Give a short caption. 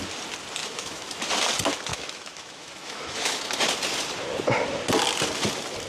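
Machete chopping at a fallen tree trunk: a run of irregular sharp strikes of the blade into the wood, with cracking and splintering.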